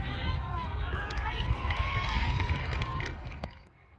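Several voices shouting and calling out over one another across a soccer field during play, over a low rumble. The sound cuts off sharply near the end.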